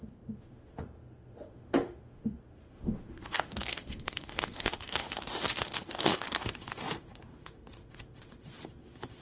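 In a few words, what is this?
card pack wrapper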